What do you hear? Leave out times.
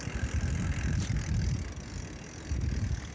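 Bicycle rolling over brick pavers, with a steady rattling hiss from the bike and tyres.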